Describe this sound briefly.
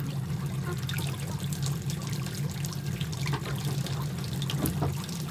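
Water pouring steadily from a pipe and splashing onto a plastic barrel lid.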